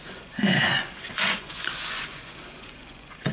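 Handmade cardstock greeting cards being handled and set down on a craft mat: a sharp tap about one and a half seconds in, a short soft rustle after it, and a lighter tap near the end.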